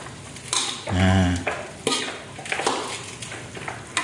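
Metal spatula scraping and clinking against a steel wok while stir-frying chopped chicken gizzards and mustard-green stems, in several separate strokes.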